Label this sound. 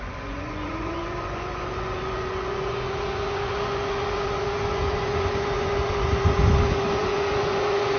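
engine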